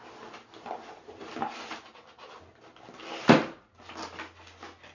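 A small cardboard shipping box being handled and pulled open by hand: cardboard rubbing and scraping, with one sharp loud crack or rip about three and a half seconds in.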